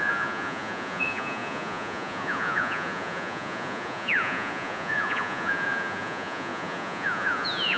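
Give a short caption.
Steady rush of a mountain stream cascading over rocks. Over it, birds keep calling.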